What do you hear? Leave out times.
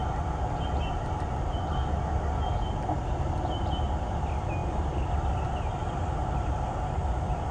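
Steady low outdoor rumble, like distant traffic.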